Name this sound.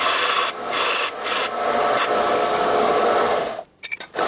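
belt sander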